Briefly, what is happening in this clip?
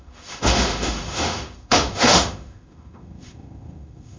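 Metal baking trays slid out of a brick wood-fired oven and set down on a wooden table: several separate bursts of scraping and clatter.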